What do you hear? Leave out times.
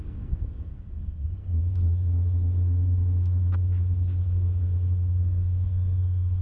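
Diesel engine of a Hino coal-haul dump truck pulling away.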